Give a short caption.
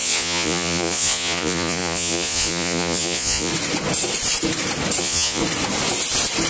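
Tin-can making machinery running in a steady cycle.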